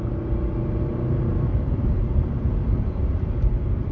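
A car driving on an oil-gravel road: a steady low rumble of tyres and running gear.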